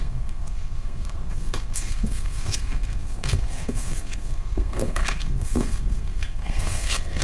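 Pokémon trading cards being handled and flipped through by hand: a scatter of light rustles and clicks.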